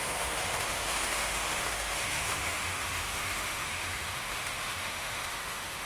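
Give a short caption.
Hornby 00 gauge model train, a Schools class steam locomotive hauling Pullman coaches, running along the track at express speed: a steady hiss of wheels rolling on the rails that slowly fades as the train draws away.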